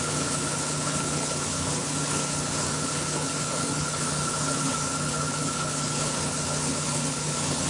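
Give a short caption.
Combine harvester engine running steadily while its unloading auger pours grain into a trailer, a steady hiss over the engine's hum.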